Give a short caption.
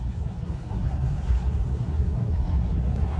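Low rumble of a car driving slowly, heard from inside the cabin, with wind noise on the microphone.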